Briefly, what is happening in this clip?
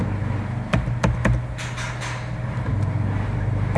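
Computer keyboard being typed on: a run of irregular, sharp key clicks over a steady low hum.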